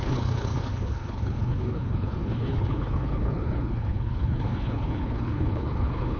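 Motorcycle engine running steadily while riding, with wind noise over the microphone. A short high-pitched beep comes near the end.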